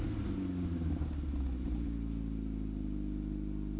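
VW Lupo's swapped-in 1.8-litre 20-valve turbo four-cylinder, heard at its freshly fitted twin-tip exhaust, dropping back from a rev with an uneven, rough note. It then settles into a steady idle about two seconds in.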